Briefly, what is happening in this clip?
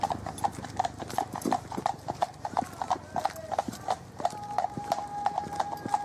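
Shod horses' hooves clip-clopping on a tarmac lane, many sharp irregular strikes from more than one horse.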